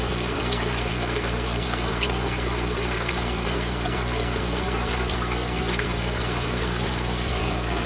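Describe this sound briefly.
Water trickling and splashing steadily in a small aquaponics system, over a steady low machine hum.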